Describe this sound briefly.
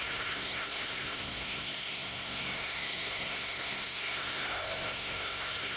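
Angle grinder with a 100-grit sanding disc running and sanding a wooden picture frame, its high whine dipping and recovering as the disc is pressed onto the wood, over a steady rasping hiss.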